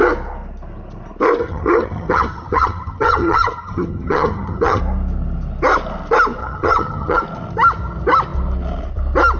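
Large livestock guardian dog barking repeatedly in runs of about two barks a second, each bark sharp and on the same high pitch, during a rank fight between dogs. There is a pause with a low growl around the middle.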